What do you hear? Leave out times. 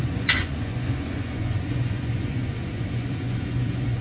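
Metal spoon clinking and scraping against a stainless steel bowl while mashing cooked pumpkin.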